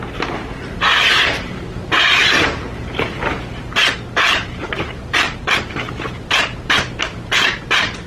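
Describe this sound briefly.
Freshly sharpened hatchet edge slicing a sheet of paper: a few longer slicing strokes.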